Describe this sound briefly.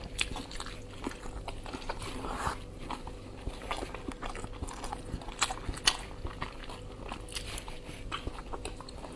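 Close-miked mouth sounds of a person eating boiled dumplings: biting and wet chewing, with frequent small sharp clicks and smacks.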